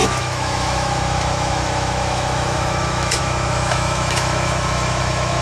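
A steady mechanical hum, like a motor running at constant speed, with one sharp click about three and a half seconds in.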